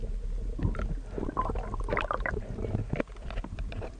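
Underwater sound: a steady low rumble of moving water with many scattered sharp clicks and knocks.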